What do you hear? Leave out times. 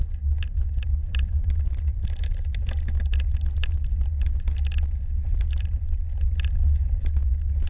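Mountain bike riding along a snowy trail, heard through a handlebar-mounted camera: a steady low rumble on the microphone with frequent clicks and rattles from the bike and tyre.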